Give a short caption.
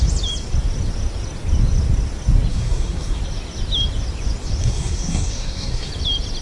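Outdoor woodland ambience: a steady high-pitched pulsing trill with scattered short bird chirps.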